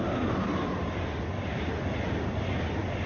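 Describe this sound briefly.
ICE high-speed trains and other fast trains passing through a station one after another: a loud rush of wheels on rail and rushing air.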